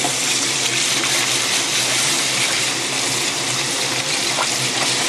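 Tap water running steadily into a stainless-steel sink as salted sliced onions are rinsed.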